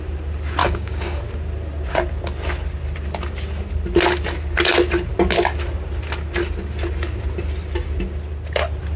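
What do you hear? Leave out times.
Thick slime squeezed, stretched and folded by hand, giving irregular sharp pops and clicks as it is worked.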